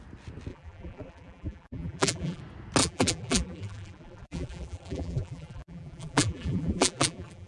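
Pneumatic roofing nailer firing nails through asphalt shingles: two quick runs of about four sharp shots each, a few seconds apart.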